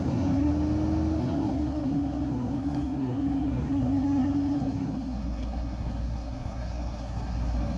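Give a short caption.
Fendt 718 Vario tractor's six-cylinder diesel engine running under load while pulling a mounted plough.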